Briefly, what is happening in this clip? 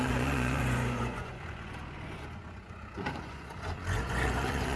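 JCB 3DX backhoe loader's diesel engine running under load, revving up and dropping back again and again as the loader bucket is driven, lifted and dumped.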